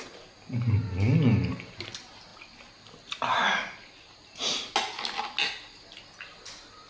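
A man eating blue swimming crab, sucking and slurping the meat from the shell, with short smacks and chewing clicks. A low hummed "mmm" of relish comes about half a second in.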